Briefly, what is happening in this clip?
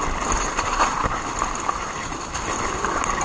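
Haibike Sduro electric mountain bike descending a leaf-covered dirt trail at speed: tyres rolling over leaves and dirt, with the bike rattling over bumps and sharp knocks.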